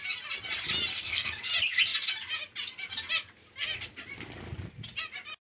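Zebra finches calling: many short chirps overlapping, with a sharp click about one and a half seconds in.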